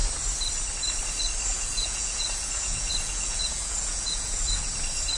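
Amazon rainforest night ambience: a steady high insect chorus with one insect's short chirp repeating about twice a second, over a faint low rumble.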